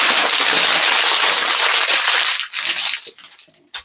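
Paper crinkling and sliding as it is pulled over a towel on a heat press platen, a steady rustle for about three seconds, then one short click near the end.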